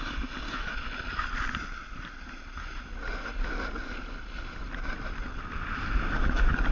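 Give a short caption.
Snowboard edge scraping and sliding over snow at speed, with wind buffeting the camera microphone.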